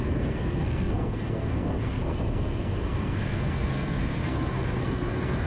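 Trail motorcycle engine running steadily while the bike is ridden along a dirt track.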